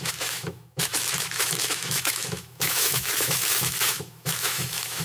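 Foley footstep samples on carpet, played from a keyboard sample library. Layer A's carpet banks (barefoot, boots with heels and tennis shoes) give a quick run of soft footfalls and scuffs. The sound changes at short breaks about a second in, near the middle and near the end, as the banks are switched.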